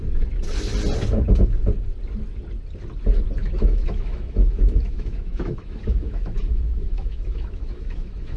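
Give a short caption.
Low, steady rumble inside a small sailboat's cabin, with scattered knocks and bumps as a person climbs the companionway steps.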